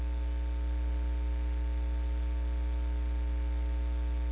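Steady electrical mains hum with a ladder of higher overtones over a faint even hiss, picked up in the recording chain.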